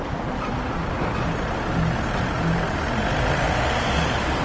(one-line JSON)
{"title": "Berlin: Vermessungspunkt Maybachufer / Bürknerstraße - Klangvermessung Kreuzkölln ::: 08.10.2010 ::: 10:35", "date": "2010-10-08 10:35:00", "latitude": "52.49", "longitude": "13.43", "altitude": "39", "timezone": "Europe/Berlin"}